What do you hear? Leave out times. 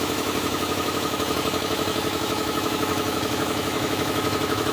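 Engine of a bitumen spraying machine running steadily with a fast, even pulse while binder is sprayed onto the road through a hand lance.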